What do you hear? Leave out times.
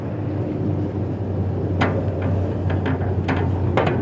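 Hinged steel access port on a forestry tractor's side panel being handled and shut.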